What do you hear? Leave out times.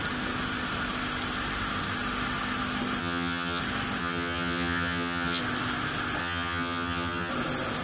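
Plecobot facade-cleaning robot at work on a glass curtain wall: a steady hiss of water spraying and running down the glass, with a low steady hum.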